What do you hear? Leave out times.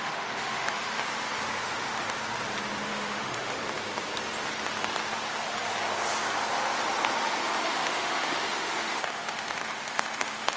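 Steady hiss of rain over a flooded creek.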